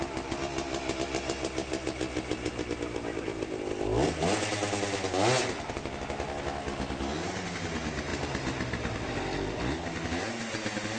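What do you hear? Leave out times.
A 1999 Yamaha Blaster ATV's single-cylinder two-stroke engine with an FMF exhaust, running and revving.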